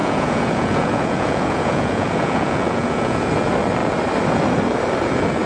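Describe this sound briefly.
Onboard sound of a Sonicmodell Binary twin-motor electric RC plane in flight: its brushless motors and propellers hum steadily.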